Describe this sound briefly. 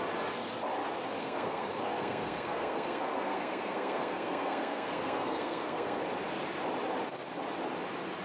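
Berlin U-Bahn train pulling out of an underground station and running out along the platform: a loud, steady noise of wheels and motors.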